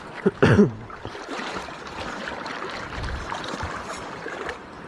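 Shallow seawater sloshing and splashing around wading legs, a steady crackly wash. About half a second in, a brief loud sound that falls in pitch cuts across it.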